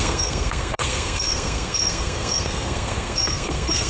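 Forest ambience: a repeated short, high chirp about twice a second, from a bird or insect. Faint scattered crunches and rustles of footsteps on leaf litter.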